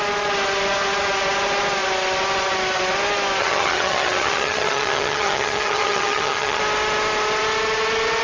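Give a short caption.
Electric motors and propellers of an FPV drone heard from its on-board camera.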